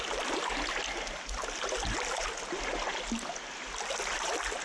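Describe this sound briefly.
Shallow river water splashing and sloshing in irregular strokes, as from steps wading through the Big Sur River, over the steady rush of the flowing stream.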